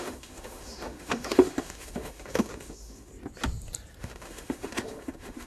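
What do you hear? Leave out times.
A paper air filter and the plastic airbox parts of a BMW K1100LT being worked into place by hand: irregular light clicks, knocks and rustling of plastic.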